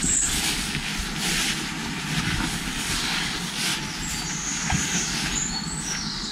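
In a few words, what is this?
footsteps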